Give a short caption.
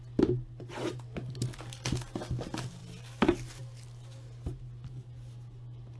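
Sealed hockey card box being unwrapped: the plastic wrap is torn off in short, irregular rips and crinkles, over a steady low hum.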